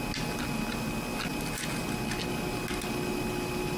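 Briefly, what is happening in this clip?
Small plastic clicks of pluggable green screw-terminal blocks being pulled from and handled on a PLC I/O module.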